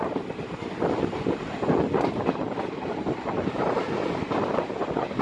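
Passenger coaches of an express train rushing past on the adjacent track: a steady noise of wheels running on rail, with wind buffeting the microphone.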